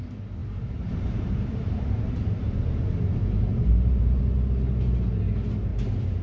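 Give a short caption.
City bus running, heard from inside the passenger cabin: a steady low engine and road rumble.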